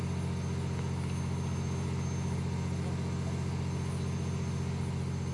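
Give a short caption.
A fishing boat's engine running steadily with a deep, even hum and a thin high whine above it.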